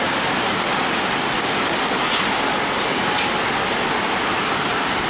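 Steady even hiss with a few light clicks and taps between about a half and three seconds in, from a metal fibre grip working against the steel combs of a comb sorter as cotton fibres are drawn out.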